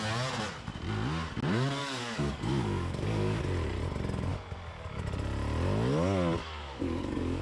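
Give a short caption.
Enduro dirt-bike engines revving up and down again and again, blipping and holding the throttle as the riders claw up a steep, loose forest climb.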